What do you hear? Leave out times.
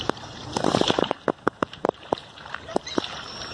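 A flock of American coots, ducks and Canada geese calling on the water at feeding time.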